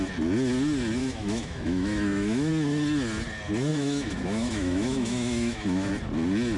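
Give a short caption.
Husqvarna TE300 single-cylinder two-stroke dirt bike engine holding a steady pitch.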